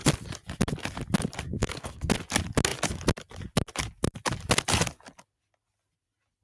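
Rapid, irregular clattering, knocking and scraping from a Chromebook being shaken and handled, picked up by its own built-in microphone; it cuts off abruptly about five and a half seconds in.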